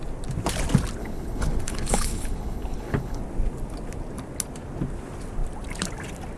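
Water slapping against the hull of a small open boat, with a low rumble of wind and a few scattered light knocks and clicks.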